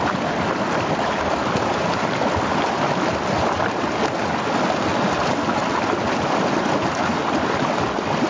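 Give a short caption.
Mountain river rushing steadily over rocks.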